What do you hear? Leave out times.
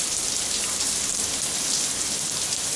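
Shower water from an overhead rain shower head pouring and splashing steadily, a hiss of falling water with many small drop patters.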